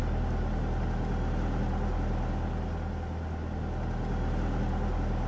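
A light aircraft's piston engine and propeller droning steadily, a low, even hum of several tones.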